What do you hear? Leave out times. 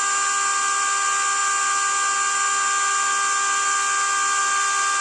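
Homemade centrifugal high-pressure fan on a brushless motor running at about 23,200 rpm: a steady high whine with a rush of air.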